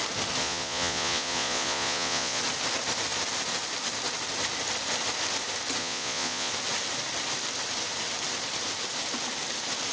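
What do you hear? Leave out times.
Hail mixed with rain falling on asphalt and brick paving: a dense, steady hiss of countless small impacts.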